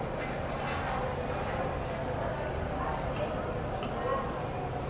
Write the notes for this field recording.
Burburinho da feira, pessoas trabalhando, algo que parece com um pato. Som gravado na janela do segundo andar do mercado municipal. People working at the free market, something that seems like a duck. Recorded on the second floor of the municipal market.